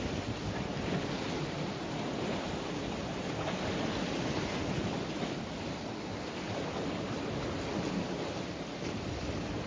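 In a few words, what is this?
ocean waves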